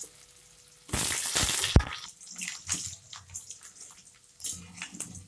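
Potato chunks frying in hot oil in a steel kadai, the oil sizzling, with a louder surge of sizzle about half a second in. A metal spatula scrapes and clicks against the pan as the potatoes are turned.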